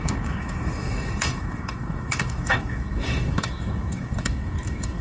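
Charcoal and wood burning in a barbecue, crackling with irregular sharp pops; the loudest pop comes about one and a half seconds in.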